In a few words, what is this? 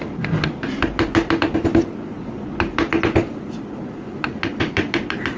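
chisel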